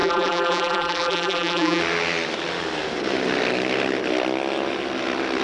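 Several speedway motorcycles racing, their single-cylinder engines running hard. The pitch rises and falls as the bikes come through the bend, most clearly around the middle.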